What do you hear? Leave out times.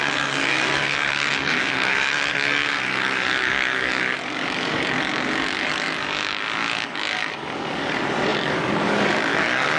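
Several two-wheel-drive race quads (ATVs) running hard on an ice track, their engines revving up and down in pitch as they race past.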